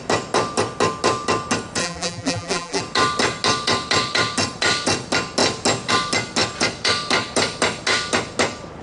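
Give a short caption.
A hammer beating a small steel sheet-metal patch into shape.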